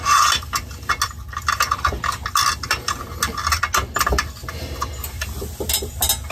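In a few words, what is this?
chainsaw parts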